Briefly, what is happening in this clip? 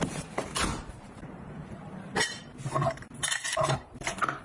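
A quick run of sharp clicks, knocks and light clinks from small household objects being handled and set down.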